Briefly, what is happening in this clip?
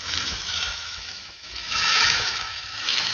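Runny vegetable mixture sizzling in hot oil as it is poured into capsicum rings in a frying pan.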